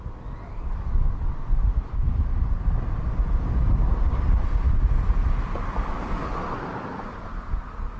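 A car passing close by, its tyre and engine noise swelling over several seconds and easing off again, with wind rumbling on the microphone.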